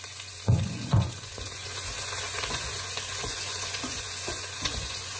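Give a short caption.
Chopped onion sizzling steadily in hot olive oil in a stainless steel pot as it starts to fry, stirred with a wooden spoon that knocks against the pot a few times.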